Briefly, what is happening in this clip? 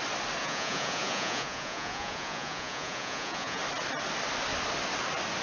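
Sea surf.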